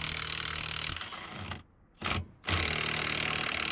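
Cordless DeWalt power driver running under load, driving a bolt into a Can-Am X3's steering knuckle and forcing it to cut its own threads in an unthreaded hole. It runs steadily, stops for about a second near the middle with one short blip, then runs again.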